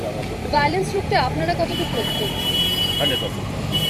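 Busy street background: other people's voices in the first half over a steady low rumble of traffic, with a thin, high, steady tone for about a second past the middle.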